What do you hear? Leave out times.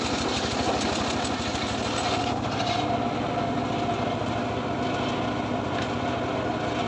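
Homemade circular sawmill running steadily under power, its blade sawing a hard, dry acacia log.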